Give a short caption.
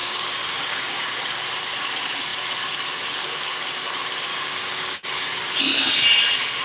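Table saw running while an aluminum plate is fed slowly into the blade.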